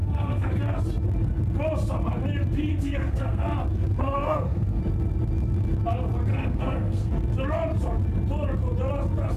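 Indistinct, muffled voices talking over a loud, steady low rumble.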